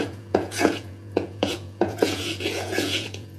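Metal spoon beating cake batter in a metal bowl: repeated clinks and wet scrapes against the bowl's side in a steady rhythm, about two strokes a second.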